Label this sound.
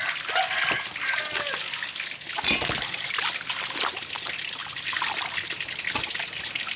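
rooster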